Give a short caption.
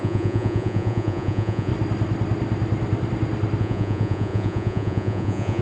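Steady engine drone of traffic on a steep mountain road, its pitch wavering slightly.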